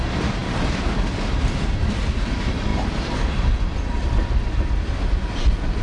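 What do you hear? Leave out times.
Freight train cars rolling past close by, wheels clicking over the rail joints over a steady low rumble.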